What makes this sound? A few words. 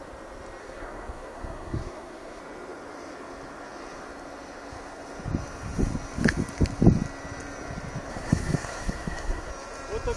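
model airplane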